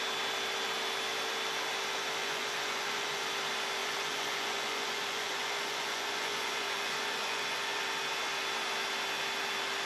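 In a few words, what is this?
CNC router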